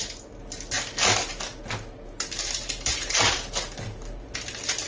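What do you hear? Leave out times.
Foil wrappers of baseball card packs crinkling and tearing open as the cards are handled.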